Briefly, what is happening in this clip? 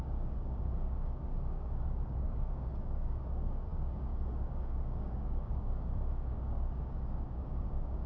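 Steady low drone of a MAN TGA truck's diesel engine and tyre noise, heard from inside the cab while cruising on the highway.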